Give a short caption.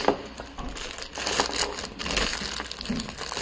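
Thin clear plastic bag crinkling as an aquarium heater's cord and controller are unwrapped and handled, with scattered rustles and small clicks.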